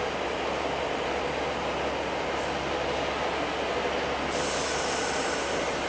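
Taiwan Railway TEMU2000 Puyuma electric train pulling into a platform, with a steady rumble and hum. About two-thirds of the way through, a loud hiss of air lasts about two seconds and then cuts off, typical of the air brakes as the train comes to a stand.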